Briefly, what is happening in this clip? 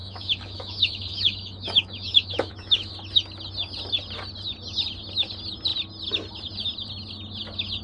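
A box of baby chicks peeping continuously, many rapid high cheeps that slide downward and overlap. A low steady hum runs underneath, with a few soft knocks.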